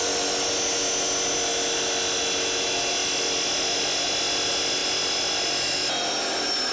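Abrasive chop saw cutting through steel angle iron: a loud, continuous grinding screech with steady whining tones over it. About six seconds in, the pitch of the tones shifts as the cut goes on.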